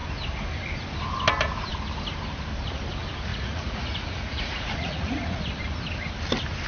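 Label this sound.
chicken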